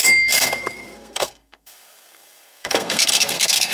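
A cash-register ring: clicks with a clear high tone held for about a second, paying for an order. It cuts to dead silence, then about three seconds in comes light clicking and rattling of small plastic toy pieces being handled.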